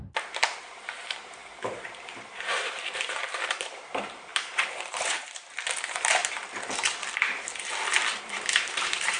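Plastic food packaging crinkling and rustling as packs of spring roll wrappers, wrapped cheese slices and vacuum-packed chicken are handled and set down, with light knocks on a metal counter.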